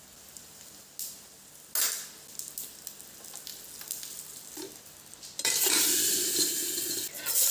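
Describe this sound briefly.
Spices sizzling in hot oil in a small steel tempering ladle.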